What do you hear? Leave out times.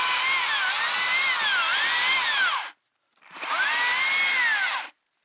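Makita 36-volt cordless chainsaw cut in short runs: the motor and chain whine rises at each trigger pull, dips in pitch as the chain bites into the wood and winds down on release.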